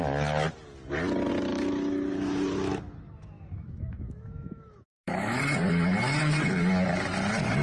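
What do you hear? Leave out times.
Dirt bike engines revving across a string of short clips, the pitch rising and falling again and again as the throttle is worked. The sound breaks off at each cut.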